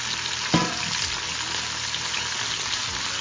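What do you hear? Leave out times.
Tomatoes and onions frying in oil in a pot, a steady sizzle.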